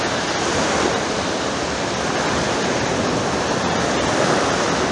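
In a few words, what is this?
sea waves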